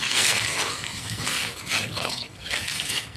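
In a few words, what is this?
undergrowth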